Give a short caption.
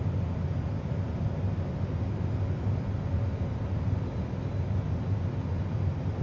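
Steady low rumble of simulated flight-deck noise from an Airbus A320 full flight simulator's sound system: airflow and engine sound, even and unbroken.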